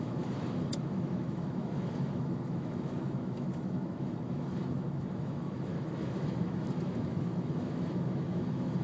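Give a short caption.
Steady low rumble of a car driving, heard from inside its cabin, with a few faint ticks.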